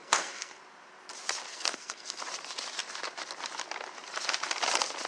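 Brown paper bag rustling and crinkling as it is handled, a dense run of crackles starting about a second in, after one sharp knock near the start.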